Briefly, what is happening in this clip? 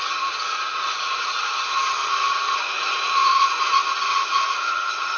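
Bandsaw running, its blade cutting a curved path through a bark-covered dogwood trunk section fed freehand: a steady motor hum with a high cutting hiss on top.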